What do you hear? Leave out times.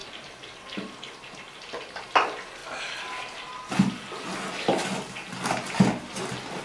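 A wooden cooking stick (mwiko) stirring and pressing thick ugali (maize-flour porridge) in a steel pot.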